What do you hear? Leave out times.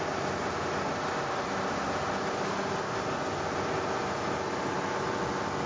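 Longtail boat engine running steadily at cruising speed, a loud even drone over a rush of wind and water.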